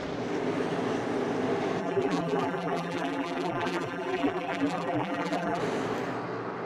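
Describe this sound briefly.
NASCAR Cup stock cars' V8 engines running hard on a dirt track, several cars at high revs with engine notes rising and falling as they pass.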